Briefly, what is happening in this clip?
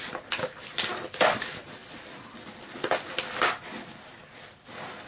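Cardboard shipping box being handled while packing tape is picked and peeled at by fingers: irregular scratching, rustling and crinkling, with sharp clicks of cardboard and tape.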